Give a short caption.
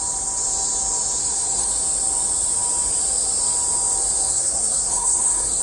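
Steady high-pitched insect drone with two faint, steady lower tones beneath it.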